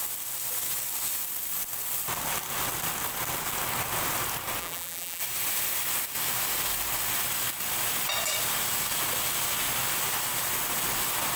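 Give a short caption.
Sliced red onions, garlic and tomatoes sizzling in oil in a nonstick frying pan, stirred with a wooden spatula.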